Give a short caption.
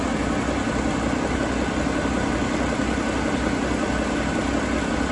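2020 Paccar MX13 inline-six diesel engine idling steadily, with an even low pulsing throughout.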